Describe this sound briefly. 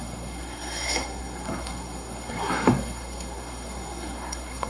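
A cat eating from a small ceramic dish on a glass tabletop: a few scattered clinks and clicks of the dish and the cat's mouth.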